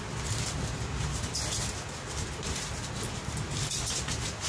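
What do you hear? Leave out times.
Seasoning shaken from a plastic shaker bottle into a stainless steel bowl: faint, scattered pattering ticks over a low steady hum.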